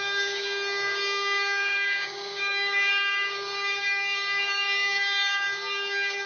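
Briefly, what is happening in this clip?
Multi-head CNC wood router carving wooden panels: its row of spindles runs together with a steady high whine.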